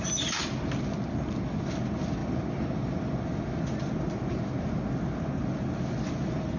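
Metal shopping cart rolling over a store floor, its wheels and frame giving a steady rattling rumble, with one sharp clack about half a second in.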